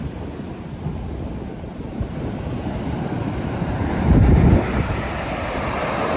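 Ocean surf breaking and washing up a sandy beach, a steady rushing hiss that swells toward the end. Wind buffets the microphone in a loud low rumble about four seconds in. The sound cuts off abruptly just before the end.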